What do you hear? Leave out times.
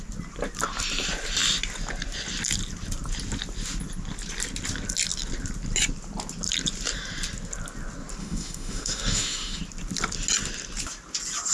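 Dishes and utensils clinking and scraping in a series of irregular light knocks and clicks, as in noodles being served or eaten.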